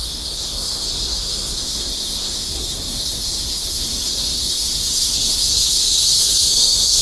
壯圍鄉東港村, Yilan County - In windbreaks
In windbreaks, Near the sea, Cicadas sound, Birdsong sound, Small village
Sony PCM D50+ Soundman OKM II